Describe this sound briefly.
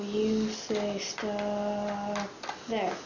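A person humming one steady note in three held stretches.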